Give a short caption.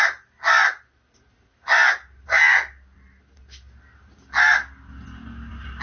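House crows cawing: short, harsh caws in groups of two or three.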